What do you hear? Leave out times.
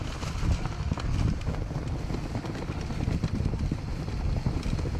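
Mountain bike riding down a downhill trail: wind noise on the microphone over a steady rumble of tyres on dirt, with frequent rattling clicks from the bike.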